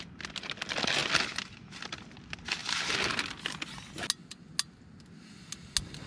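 Clear plastic bag crinkling and rustling as it is opened and handled, in several bursts over the first four seconds. Then a few sharp clicks as a gas canister stove is lit, followed by a faint steady hiss.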